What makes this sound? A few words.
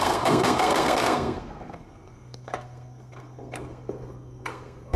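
power drill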